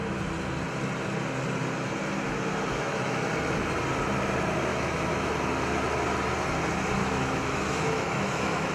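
Diesel engine of a 2009 New Holland CR9070 combine running steadily as the machine drives past. It grows a little louder through the first half and eases off slightly near the end.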